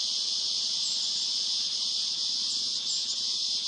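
Steady high-pitched drone of an insect chorus, with a few faint high chirps over it.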